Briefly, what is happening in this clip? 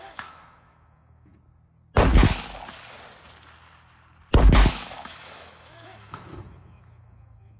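Gunshots on an outdoor shooting range.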